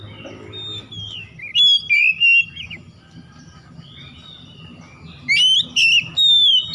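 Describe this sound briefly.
Oriental magpie-robin singing.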